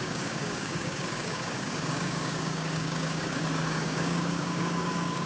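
Steady outdoor background noise with a low, steady motor hum that grows stronger about two seconds in.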